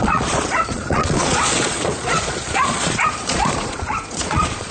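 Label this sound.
dog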